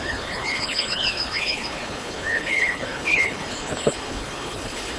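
Small songbirds chirping several times, with a quick ticking trill in the first couple of seconds, over steady outdoor background noise; a brief knock about four seconds in.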